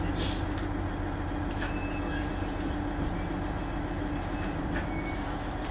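Steady engine hum inside a diesel railcar, with a few faint clicks and knocks from the carriage.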